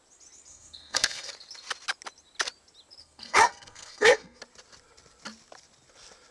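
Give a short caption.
Footsteps on frosty grass and a gravel path, an irregular run of short crackling clicks that comes and goes.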